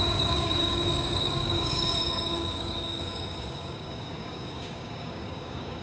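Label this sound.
freight train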